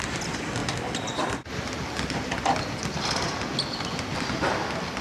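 Basketballs bouncing irregularly on a hardwood court in a large, echoing arena, over a steady hum of the hall; the sound drops out for an instant about one and a half seconds in.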